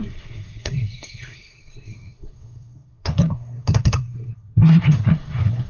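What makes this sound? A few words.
computer mouse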